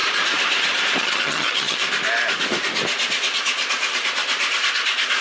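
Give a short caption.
Peppercorn A1 Pacific steam locomotive 60163 Tornado accelerating hard, its rapid exhaust beats and the train's running noise growing steadily louder as it approaches. Gusts of strong wind buffet the microphone several times with low thumps.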